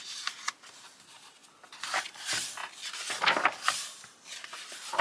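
Paper rustling as the pages of a book are handled and turned: a few short rustles, starting about two seconds in.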